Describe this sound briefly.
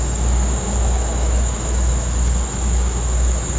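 A steady, high-pitched drone of summer insects in chorus, over a low pulsing rumble.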